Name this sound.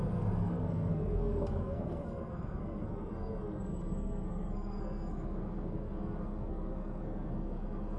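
bus engine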